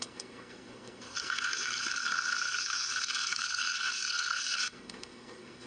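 Small battery-powered motor of a plastic toy train running with a rattling gear whir and a steady high whine; it starts about a second in and cuts off sharply about three and a half seconds later.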